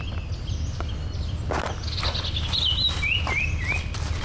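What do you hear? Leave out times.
Songbirds chirping over a steady outdoor background.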